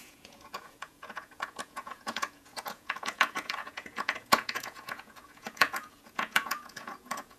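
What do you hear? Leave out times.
Picking a clear acrylic practice padlock with a Swiss Army knife's plastic toothpick and a metal tension wrench: quick, irregular clicks and scrapes from the pick and pins in the keyway.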